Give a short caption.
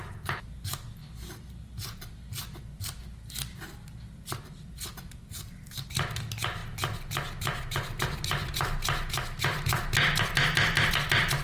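Chef's knife chopping vegetables on a cutting board.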